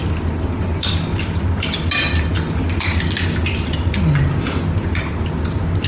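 Boiled shrimp and crab shells being peeled and cracked by hand: scattered crisp clicks and cracks, the sharpest about a half, one and a half and two and a half seconds in.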